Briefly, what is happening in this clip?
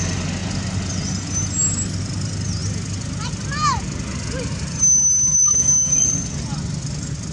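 Outdoor background noise.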